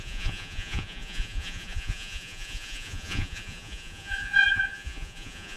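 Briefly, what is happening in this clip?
Mountain bike ridden over a wet, muddy, rutted track: the tyres roll through mud and puddles while the frame takes frequent knocks and rattles from the bumps.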